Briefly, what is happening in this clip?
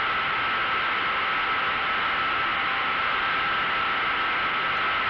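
Motor and propeller of an RC flying-wing model heard from its onboard camera: a steady whine over loud airflow noise.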